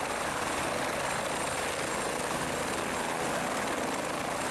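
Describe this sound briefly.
Helicopter lifting off and climbing away overhead, its rotor and turbine engine running loud and steady.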